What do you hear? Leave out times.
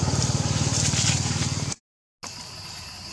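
A small engine runs steadily with a fast, even low pulse.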